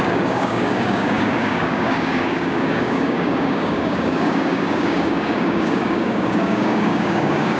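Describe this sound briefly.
A pack of sportsman stock cars racing flat out on a paved short oval: several engines running together in a loud, steady drone whose pitch wavers as the cars pass.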